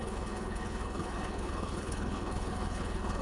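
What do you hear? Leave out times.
John Deere 140 H3 lawn tractor's single-cylinder Kohler engine running steadily with its throttle raised, an even, unchanging engine note.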